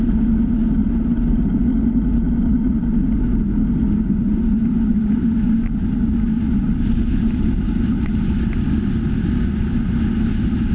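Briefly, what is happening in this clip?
Steady wind rush and tyre rumble from a time-trial bicycle riding at speed on asphalt, heard through a bike-mounted GoPro Hero3 with wind buffeting its microphone.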